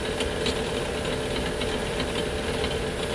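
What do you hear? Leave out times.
Metal lathe running steadily while a boring bar cuts the bolt-nose recess in a Remington 700 barrel tenon.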